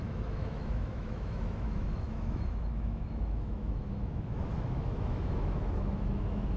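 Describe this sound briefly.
Steady wind rush on the microphone of a camera mounted on a moving bicycle, mixed with tyre noise from the paved road.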